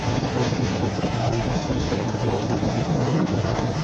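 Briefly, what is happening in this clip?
Passenger train running, heard at an open carriage window: wheels clattering over the rails with a steady rush of wind and running noise.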